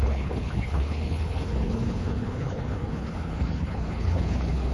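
Several cars driving past close by one after another, their engines and tyres making a steady low rumble.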